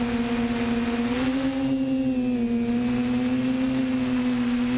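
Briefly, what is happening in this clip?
Multirotor camera drone's motors and propellers whining steadily in flight.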